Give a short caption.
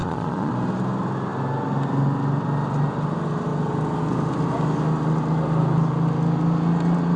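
Interior of a GM New Look city bus with its Detroit Diesel two-stroke engine: the engine note falls as the bus slows to a stop. It runs quieter while stopped.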